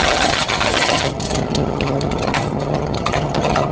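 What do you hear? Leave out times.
Steel tow chains clinking and jangling as they are handled and pulled from a truck's side compartment.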